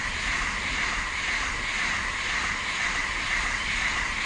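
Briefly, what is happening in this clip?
Tokaido Shinkansen train passing.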